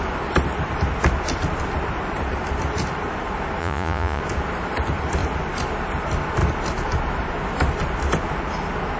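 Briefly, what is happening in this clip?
Typing on a computer keyboard: irregular keystroke clicks in uneven runs, over a steady background hiss.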